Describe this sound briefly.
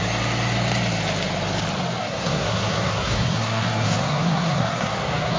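Jeep Cherokee XJ engine working under load on a steep climb, the revs rising and falling again and again as the driver feeds throttle.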